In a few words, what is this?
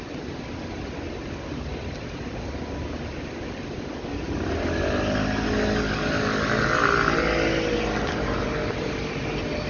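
bus engine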